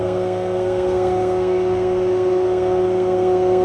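Tektronix TDS 544A oscilloscope running with its cover off during power-up and boot: a steady, even electrical hum with a faint hiss.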